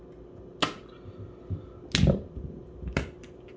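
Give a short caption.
Backgammon checkers clicking against one another and tapping down onto the board as they are handled and set out by hand. The clicks are sharp and irregular, some single and some in quick clusters.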